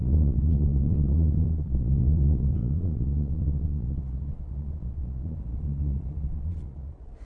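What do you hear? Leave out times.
Wind buffeting the microphone.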